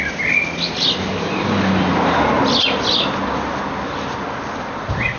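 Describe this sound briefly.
Small songbirds chirping repeatedly.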